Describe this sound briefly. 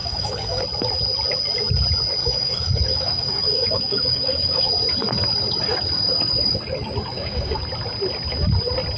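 Water trickling and splashing down the tiers of a stone garden fountain.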